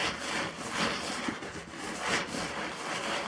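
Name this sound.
sleeping pad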